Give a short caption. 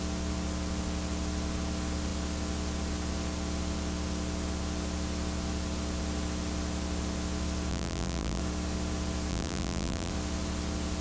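Steady electrical mains hum with a faint even hiss underneath, unchanging throughout. No sounds of the routine are heard.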